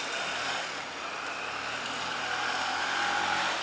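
A motor vehicle's engine droning steadily, growing a little louder over a few seconds.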